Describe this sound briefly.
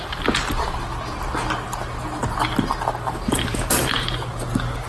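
Australian Shepherd puppy eating from a bowl, with irregular crunching and chewing as it bites through its food.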